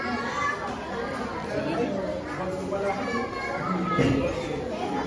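Several people talking over one another at a restaurant table, with children's voices among them, against the general chatter of the dining room. A louder voice stands out about four seconds in.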